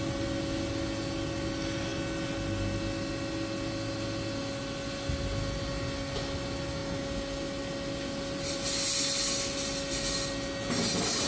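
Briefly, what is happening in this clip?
Haas UMC-750 five-axis machining center's trunnion table rotating and tilting under its servo drives: a steady hum with a constant whine.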